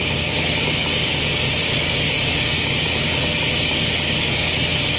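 Belt-driven motor and blade of a Craftsman 10-inch cast iron table saw running steadily with no cut being made.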